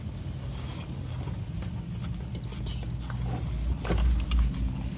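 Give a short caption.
A person biting into and chewing a chicken sandwich with crisp lettuce and bread: irregular wet, crackling mouth clicks over a steady low hum.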